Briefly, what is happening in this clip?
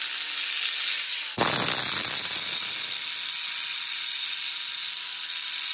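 Corded 4 1/2-inch angle grinder with a Norton diamond masonry blade cutting through a concrete paver cap: a steady high grinding hiss over the motor's whine.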